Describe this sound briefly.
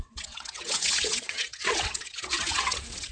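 Water splashing onto a concrete step as a stainless steel cup is rinsed and emptied, in uneven pours and splashes.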